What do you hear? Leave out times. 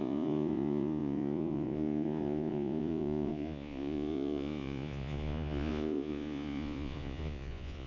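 A 65cc two-stroke youth motocross bike engine revving, its pitch climbing and dropping again and again as the throttle is worked and the bike is ridden around the track.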